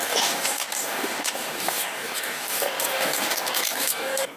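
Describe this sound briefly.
Side cutters snipping nylon cable ties, with clicks and rattles from the hard plastic air-intake duct being handled and taken apart: a string of sharp clicks and knocks over a hiss.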